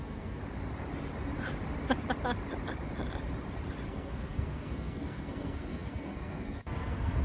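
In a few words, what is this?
wind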